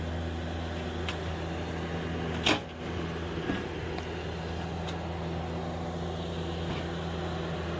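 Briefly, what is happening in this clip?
Bobcat skid-steer loader's diesel engine running steadily, with a few sharp knocks and clatters from its grapple bucket and the debris it handles.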